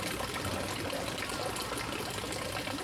Gars am Kamp, Österreich - village well
Niederösterreich, Österreich